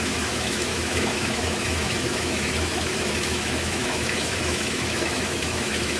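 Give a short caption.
Water from the tap pouring into a fiberglass bathtub as it fills: a steady, even rush of running water.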